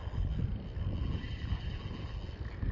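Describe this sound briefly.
Wind buffeting the microphone, over a faint steady whir from a large spinning reel's drag giving line as a hooked bluefin tuna makes a run.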